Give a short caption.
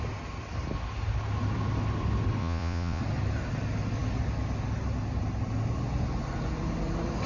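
Volvo B7TL double-decker bus's six-cylinder diesel idling.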